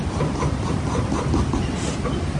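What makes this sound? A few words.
pencil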